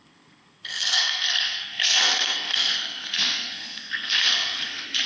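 Nunchaku being swung and twirled: a run of swishing, rattling strokes with several sharper ones about a second apart, starting about half a second in.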